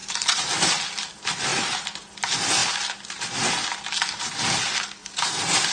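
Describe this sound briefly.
Coarse bath salts (pink Himalayan, pearl and Dead Sea salt) mixed by hand in a plastic tub: a gritty crunching rustle of crystals grinding against each other.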